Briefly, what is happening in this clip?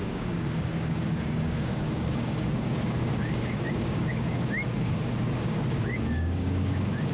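Loud, steady roar of heavy road traffic, a deep rumble that never lets up.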